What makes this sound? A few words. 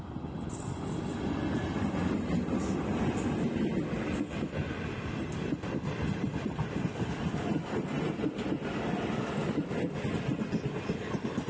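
passenger train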